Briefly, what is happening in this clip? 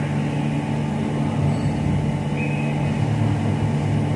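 Steady hum of a powered-up CNC milling machine standing idle and not cutting, its fans and pumps running, with several steady low tones.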